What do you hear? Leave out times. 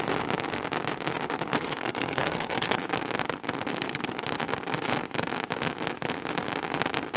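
A dense barrage of daytime firework rockets bursting overhead, many bangs and crackles overlapping into one unbroken din.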